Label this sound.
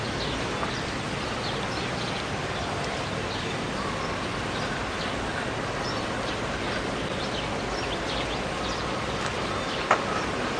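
outdoor ambience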